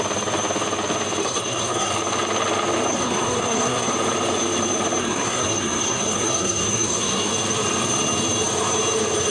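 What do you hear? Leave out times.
Aérospatiale SA 315B Lama helicopter running steadily, its Turbomeca Artouste turboshaft engine and rotor giving a steady high whine over a dense rotor noise.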